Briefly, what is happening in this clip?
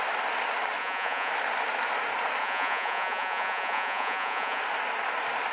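A large audience applauding steadily.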